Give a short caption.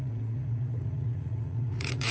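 A steady low motor-like hum runs throughout.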